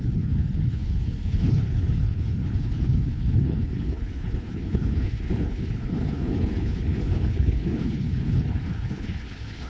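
Wind buffeting the camera microphone on an open beach: a loud, gusting rumble, with the wash of surf beneath it.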